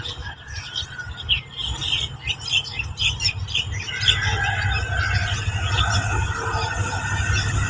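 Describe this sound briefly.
Birds chirping in quick, repeated short calls over a faint low rumble.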